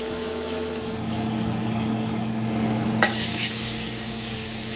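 Bone-in strip loin steak sizzling as it is laid into a hot cast iron skillet, the hiss growing brighter after a single sharp clack about three seconds in.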